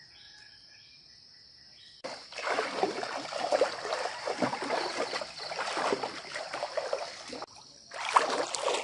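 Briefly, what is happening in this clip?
Water sloshing and splashing in irregular surges as a person wades and works through a shallow stream.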